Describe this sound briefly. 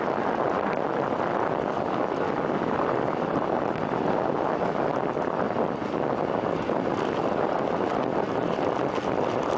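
Wind rushing over the microphone of a camera mounted on a bicycle's stem as the bike descends at speed: a loud, steady rushing noise.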